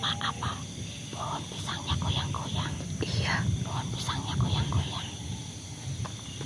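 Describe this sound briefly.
Night insects trilling steadily in a high, even chorus, over irregular crackling and rustling of undergrowth being pushed through and struck, with low rumbling handling noise on the microphone.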